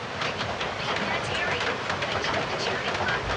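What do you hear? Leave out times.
Steady hiss of heavy rain, with a few sharp clicks and taps scattered through it.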